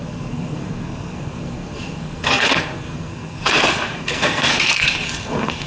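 Paper shopping bag rustling and crinkling in several short bursts as hands rummage through it, the first about two and a half seconds in.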